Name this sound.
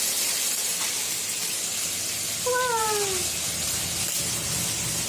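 cat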